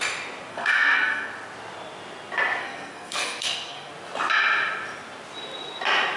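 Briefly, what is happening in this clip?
Spiked shoes stepping on a wet metallic epoxy floor coating.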